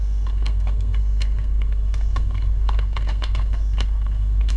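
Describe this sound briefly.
Typing on a computer keyboard: irregular keystroke clicks over a steady low hum.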